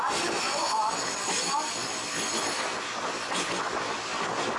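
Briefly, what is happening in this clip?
Diesel railcar running along the line, heard from its open-air deck: steady wheel and wind noise with scattered clicks from the rails.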